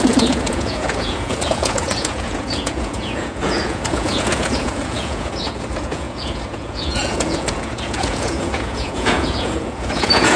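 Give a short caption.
A flock of Ödemiş süslüsü fancy pigeons, feeding and moving about, with many short rustles of wings.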